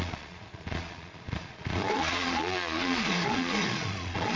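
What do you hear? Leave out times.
Kawasaki Z250's 249 cc liquid-cooled four-stroke engine idling through its exhaust.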